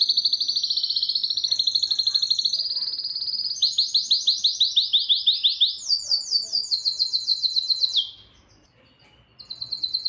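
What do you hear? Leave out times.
Domestic canary singing: long, fast trills of rapidly repeated high notes, broken by two short pauses.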